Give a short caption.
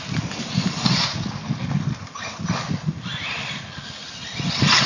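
Radio-controlled HPI Vorza truck on 3.2-inch Badlands monster-truck tyres, driven hard over dirt, its motor and spinning tyres scattering dirt and gravel.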